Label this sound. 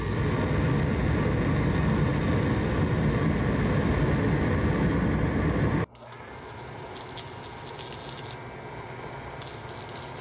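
furnace burner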